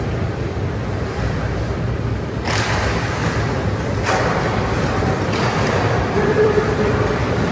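Ice hockey game in an arena: a steady low rumble of the rink, with sudden sharp scrapes and knocks of play on the ice about two and a half seconds in and again a second and a half later.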